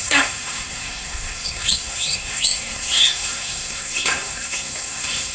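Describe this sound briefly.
Guinea pig squeaking.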